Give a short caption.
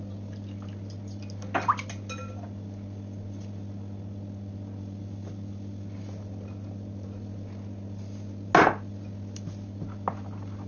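Plastic spatula stirring a wet dough mixture in a glass bowl: soft squelching with scattered clicks and taps against the glass, and two sharp knocks.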